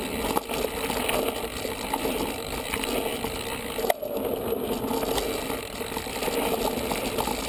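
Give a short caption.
Mountain bike riding fast down a dirt trail: a steady rush of tyre and wind noise with rattling from the bike, and a couple of sharp knocks over bumps.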